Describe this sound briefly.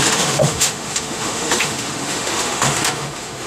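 Brunswick pinsetter running through a respot cycle: steady machine clatter with a series of sharp knocks.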